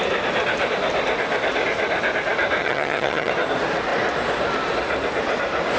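O gauge model freight train, led by a steam locomotive, running past on the layout: a steady rolling rumble with rapid clicking of the wheels over the rail joints as the freight cars go by.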